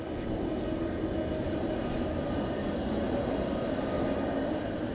Soundscapes > Urban
Tampere tram recording